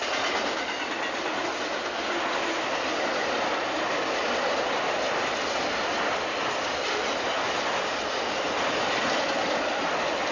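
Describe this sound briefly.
Amtrak Auto Train's enclosed auto-rack cars passing at speed: a loud, steady rush of steel wheels on rail, with a couple of sharp clicks as the wheels cross rail joints.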